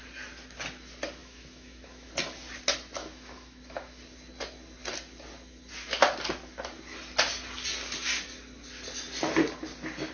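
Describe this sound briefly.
Spin mop being worked over a dog crate's floor tray: scattered knocks and clatters as the mop head and handle bump the tray and the wire crate, three of them louder, over a steady low hum.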